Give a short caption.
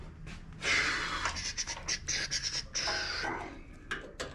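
Hand ratchet working the muffler bolts loose.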